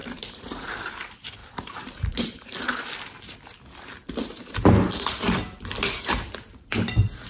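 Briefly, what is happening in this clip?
Hands kneading and stretching a large mass of slime in a glass bowl, making irregular wet squelches, pops and crackles.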